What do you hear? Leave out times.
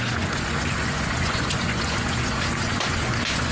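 Coconut cream and banana blossom cooking in a pan with a steady sizzle.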